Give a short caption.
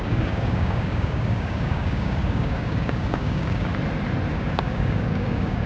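Steady low rumble of a motor vehicle's engine in the background.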